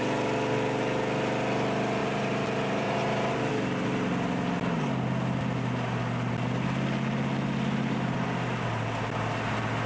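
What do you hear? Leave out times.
A 1973 Dodge Charger's 400 big-block V8 under way at speed, heard from inside the car.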